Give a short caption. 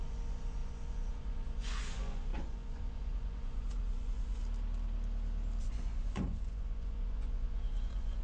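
Kubota SVL75-3 compact track loader's diesel engine running steadily.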